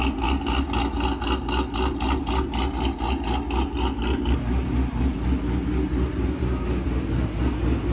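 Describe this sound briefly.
Cammed GMC Sierra V8 with a BTR stage 4 cam idling through a Corsa Extreme equal-length exhaust with no resonators.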